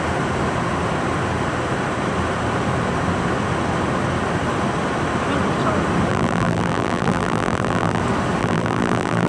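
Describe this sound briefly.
Steady road and tyre noise heard inside a moving car's cabin.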